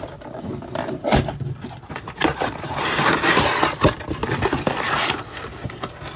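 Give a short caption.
Cellophane shrink wrap being torn off a cardboard trading-card box and crinkled, with the box opened and foil card packs handled: irregular tearing, crinkling and tapping sounds.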